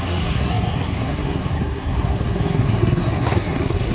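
Heavy recovery machine's diesel engine running steadily, with one brief sharp click about three and a half seconds in.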